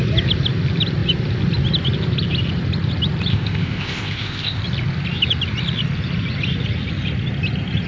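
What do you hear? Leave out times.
Baby chicks peeping.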